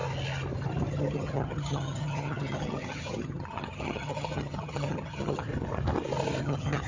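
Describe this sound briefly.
Small two-bladed helicopter running on and just above a helipad.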